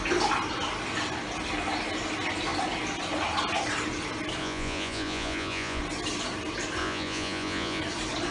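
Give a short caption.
Water running from a tap into a bathroom washbasin, with hands scrubbing and splashing in the basin.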